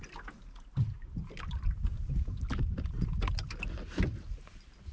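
Water slapping against a small aluminium boat's hull and wind rumbling on the microphone. Scattered light knocks and clicks come from the fishing line and gear being handled, with a firmer knock about a second in.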